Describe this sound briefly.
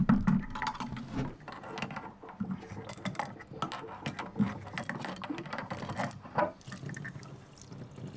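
Pliers and brass plumbing fittings on a boat's water heater clinking and clicking repeatedly as the fittings are worked loose, with water running at times.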